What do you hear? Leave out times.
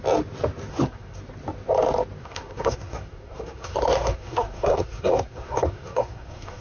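Crochet hook pulling thick Egyptian macramé cord through stitches: soft, irregular rubbing and scraping strokes of cord against cord and hook.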